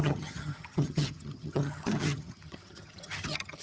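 Scattered light knocks and clatters, about seven at irregular spacing, from gear being handled in a canoe.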